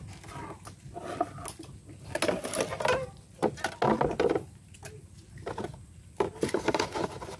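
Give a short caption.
Irregular knocking, clattering and rustling handling sounds in a wooden boat: about eight short bursts with sharp clicks among them.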